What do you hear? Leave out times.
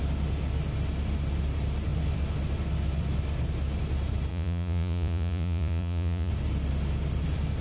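Helicopter in flight heard from inside the cabin: a loud, steady low drone of rotor and engine with an even hiss over it.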